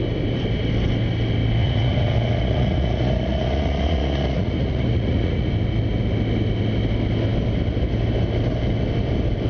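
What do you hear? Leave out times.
Honda motorcycle engine and exhaust running at a steady cruise under way, heard from a camera mounted on the bike, with heavy wind and road noise.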